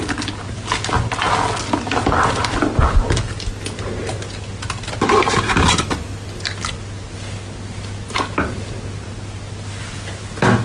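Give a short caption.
Fingers squeezing and pressing soaked, mushy bar soap, giving soft wet squishes and small crackles. They come in scattered spells.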